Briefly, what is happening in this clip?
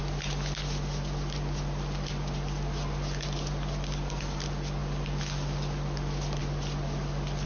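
Sheet of paper being handled and folded for origami: short scattered rustles and crisp crackles, busiest in the first two-thirds, over a steady low hum.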